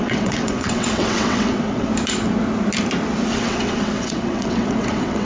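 Scattered small clicks and taps of fingers handling a smartphone's middle frame and a flex cable, the loudest about two seconds in, over a faint steady hum.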